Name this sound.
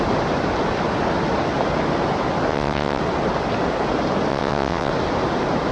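river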